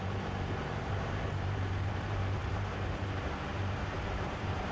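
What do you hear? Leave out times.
Yamaha R15 V2's single-cylinder four-stroke engine running steadily at high revs, around 8,000 rpm, while the motorcycle cruises at speed inside a road tunnel.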